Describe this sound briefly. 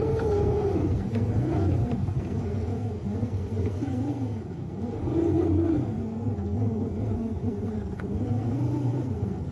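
Miniature 7½-inch gauge locomotive pushing a snowplow through heavy, wet snow.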